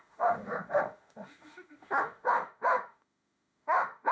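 Dog barking in short sharp barks: three, then three more about two seconds in, then two near the end.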